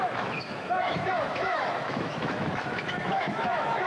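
A basketball being dribbled on a hardwood court, heard as repeated short bounces among voices.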